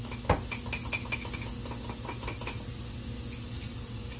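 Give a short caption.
A spoon stirring in a ceramic mug, clinking rapidly against its sides in two spells, each opening with a louder knock: coconut milk being mixed out with warm water.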